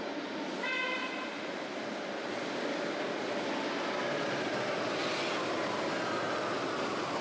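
Light rail train pulling into an underground station, with a steady rolling rumble of wheels on rail. A short horn toot comes about half a second in, and a falling whine follows as the train slows along the platform.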